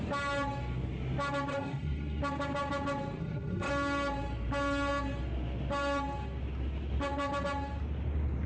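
Heavy truck's air horn sounding in a series of short blasts, roughly one a second, some in quick succession, over the low rumble of the truck's diesel engine as it drives by.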